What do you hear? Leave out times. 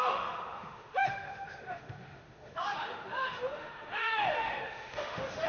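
Footballers shouting to each other on the pitch, their calls echoing around an empty stadium.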